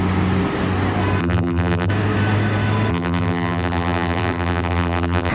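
Busy road traffic: a constant hum of passing vehicles, with the low, steady engine hum of a heavy vehicle that stops a little past the halfway point.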